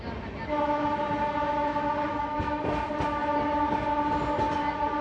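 A train horn sounds one long, steady blast starting about a second in, over the rumble and rail clatter of a moving train heard from inside a coach.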